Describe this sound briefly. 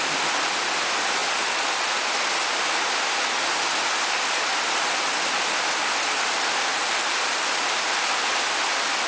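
Heavy rain pouring steadily onto a wet stone-paved courtyard, a dense, even hiss.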